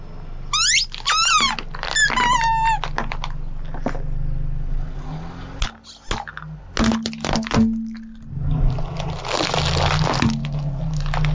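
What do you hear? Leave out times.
A car tyre rolling over and crushing wrapped objects on concrete.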